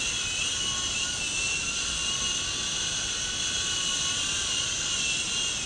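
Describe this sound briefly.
Small electric motor and rotor of a U13A remote-control toy helicopter whining in flight. The high whine wavers up and down in pitch with the throttle.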